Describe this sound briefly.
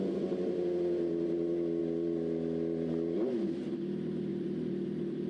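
Suzuki GSX-R1000 K8 inline-four engine through an M4 GP stubby exhaust with the dB killer removed, heard from inside a car about 7 m away. It is revved repeatedly, the pitch rising and falling with each blip.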